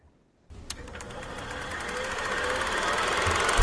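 A short low thump, then a fast, even mechanical clatter that starts under a second in and fades in, growing steadily louder.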